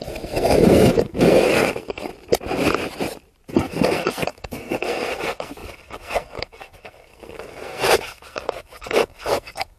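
Close rustling, scraping and crunching of objects being handled, in irregular bursts for nearly ten seconds, with a few sharper clicks.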